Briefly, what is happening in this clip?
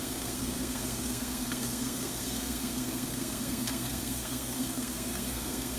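Shrimp and mushrooms sizzling steadily in a frying pan, with scattered small pops, over a steady low hum.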